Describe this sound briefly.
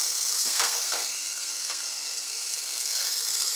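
Cut-up hot dog pieces sizzling in hot cooking oil in a stainless steel pan as they are dropped in: a steady high hiss.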